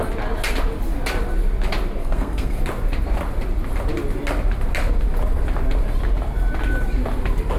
Sec., Zhongxiao E. Rd., 大安區, Taipei City - Underground street
Daan District, Taipei City, Taiwan